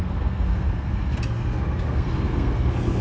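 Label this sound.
locomotive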